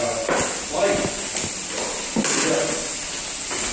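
Footsteps going down wooden stairs: a few separate knocks, the loudest about two and a half seconds in, with faint voices in the background.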